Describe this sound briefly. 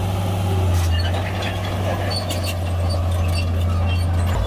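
Heavy diesel earthmoving machinery running steadily, with scattered clanks and rattles.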